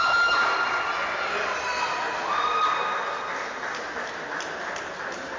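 Spectators in a large hall cheering and shouting after a point. A long high-pitched yell is held for about two seconds at the start, and a second, shorter one follows about two and a half seconds in.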